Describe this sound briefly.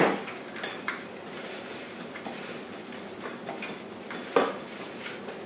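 Metal rod knocking and clinking against packed moulding sand in a wooden casting flask.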